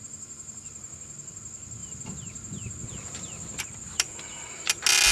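Insects trilling steadily in one high, finely pulsing tone, with a few faint clicks and short chirps. Near the end a loud hiss cuts in for about a second.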